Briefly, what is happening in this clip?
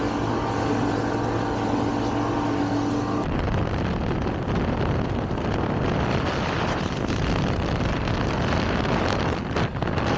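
Speedboat engines running at high speed on open water, with wind buffeting the microphone.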